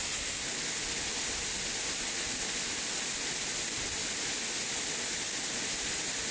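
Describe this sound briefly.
Steady rush of a tropical forest waterfall and stream.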